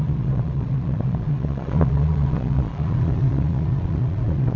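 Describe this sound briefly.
Tuk-tuk's small engine running steadily under way, heard from the open passenger seat with road and wind noise. Its pitch shifts a few times as it changes speed.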